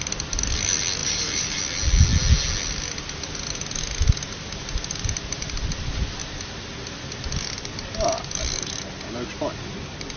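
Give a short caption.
Fishing reel being wound in several spells, its gears giving a fast, fine clicking whirr, with pauses between.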